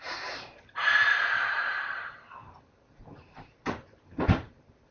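A person's loud breaths: two short sharp puffs, then a longer breathy exhale. Two sharp knocks follow near the end.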